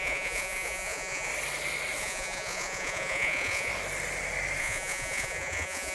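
Aimex D7 1800-watt high-pressure washer spraying foam through a foam cannon: a loud, steady hiss with a steady high tone in it and the washer's motor humming underneath.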